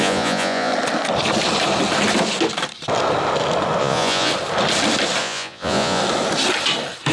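Skateboard wheels rolling on concrete, a steady gritty rumble with sharp wooden clacks of the board. The sound drops away briefly about two and a half seconds in and again about five and a half seconds in.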